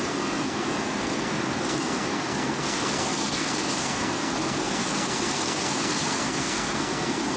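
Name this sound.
fire hose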